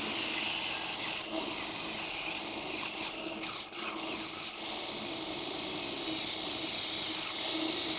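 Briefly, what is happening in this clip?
Small benchtop bandsaw cutting a circle out of scrap plywood: a steady motor hum under the rasp of the blade in the wood.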